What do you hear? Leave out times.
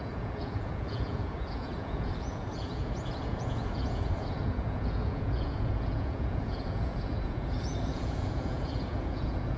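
Steady city traffic from a busy multi-lane road below: buses and cars passing in a continuous wash with a constant low rumble.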